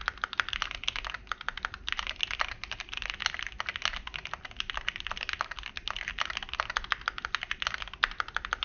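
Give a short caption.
Fast typing on a Keychron Q8 Alice-layout mechanical keyboard with Gateron G Pro Red linear switches, a steel plate and stock PBT OSA keycaps.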